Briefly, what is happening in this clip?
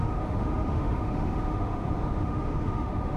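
Royal Enfield Himalayan's single-cylinder engine running at a steady cruise, its pitch holding constant, with a rushing noise of wind and road beneath it.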